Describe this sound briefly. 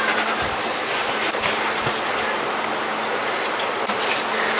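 Light rustling and a few sharp clicks as an engine wiring harness is handled and pressed into place, four clicks in all, the last one doubled, over a faint steady hum.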